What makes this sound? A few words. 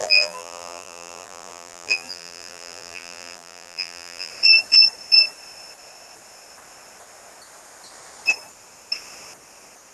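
computer mouse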